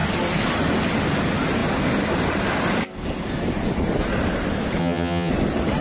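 Ocean surf breaking and washing up a sandy beach, with wind buffeting the microphone. The sound drops out for a moment about three seconds in, then the surf and wind carry on.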